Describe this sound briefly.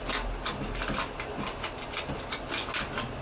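A steady background hiss and hum.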